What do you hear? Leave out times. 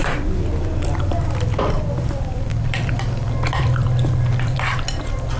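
Wooden chopsticks and a metal spoon clinking and scraping against a bowl as noodles in broth are stirred, a scatter of small taps over a low steady hum.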